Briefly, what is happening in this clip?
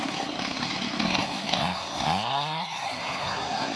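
Stihl MS 381 chainsaw, a two-stroke of about 72 cc, running continuously while cutting felled limbs. Its engine pitch rises and falls in throttle swells.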